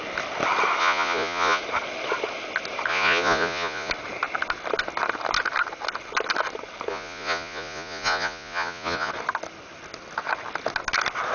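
Whitewater of a river rapid rushing around a raft, broken by many irregular sharp splashes. The splashes are busiest in the first half, ease off, then come in a quick cluster near the end.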